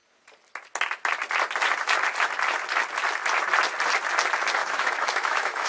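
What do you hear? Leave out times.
Crowd applauding.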